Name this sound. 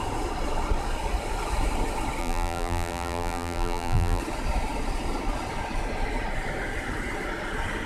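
steady noise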